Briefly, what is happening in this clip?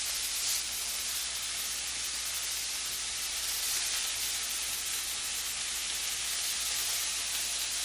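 Pre-cooked smoked pork belly slices sizzling steadily in a frying pan while they are stirred with chopsticks.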